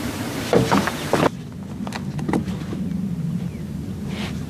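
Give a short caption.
Camp cookware being handled on a wooden slide-out table: scattered knocks and clicks of a pot, its lid and its padded carry bag.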